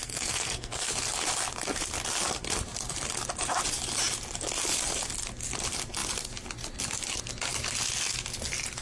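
Foil trading-card pack wrapper being torn open and crinkled by hand, a dense irregular crackling throughout.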